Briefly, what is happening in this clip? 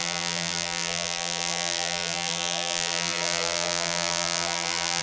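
DJI S1000 octocopter hovering low just after takeoff: its eight propellers and brushless motors make a loud, steady buzzing hum that holds one pitch.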